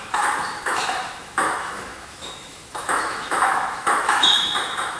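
Table tennis ball being hit back and forth in a rally: sharp, quick pocks of the ball off the rubber bats and the table, with a short break about two seconds in.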